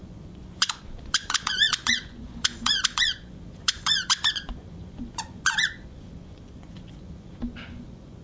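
Squeaker in a plush football dog toy squeaking as a dog chews it: quick runs of two or three squeaks, repeated several times over about five seconds, then a faint one near the end.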